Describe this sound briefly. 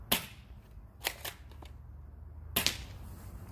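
Airsoft gun firing single shots.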